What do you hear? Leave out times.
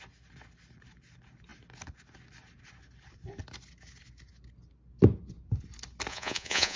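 Trading cards softly rustling as they are handled.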